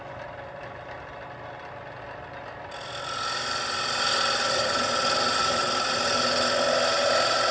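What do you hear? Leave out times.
A 3/8-inch bowl gouge cutting the inside of a spinning wooden bowl blank on a lathe, hollowing the interior in steps.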